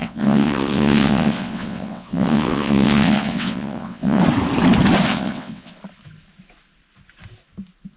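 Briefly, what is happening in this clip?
Curd being churned with a wooden plunger in a tall wooden butter churn.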